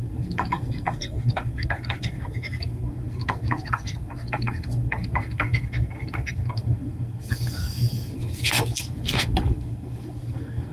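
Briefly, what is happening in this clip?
Stylus writing on a tablet: faint, quick, light ticks and taps of the pen tip as words are handwritten.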